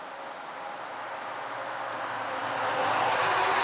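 A steady rushing noise that grows gradually louder.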